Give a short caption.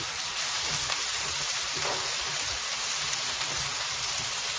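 High-fat ground-beef smash burger patties sizzling steadily in their rendered grease on an electric flat-top griddle, with a few small pops.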